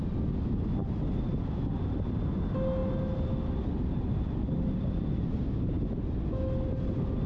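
Car driving along a road: a steady rumble of tyre and wind noise, with a faint whine that comes and goes about two and a half seconds in and again near the end.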